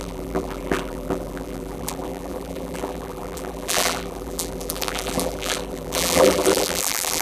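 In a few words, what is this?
packet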